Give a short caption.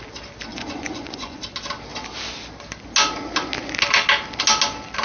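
Small metal clicks and clinks of hands handling motorcycle exhaust-valve cable ends and a nut at their bracket.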